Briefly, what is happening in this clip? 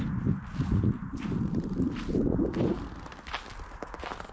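Footsteps on snowy ground.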